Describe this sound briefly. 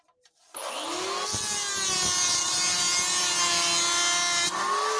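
A few light wooden knocks as the strips are set down.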